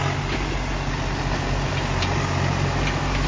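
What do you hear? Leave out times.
Eicher 368 tractor's diesel engine running under load as it pulls a trolley heaped with soil.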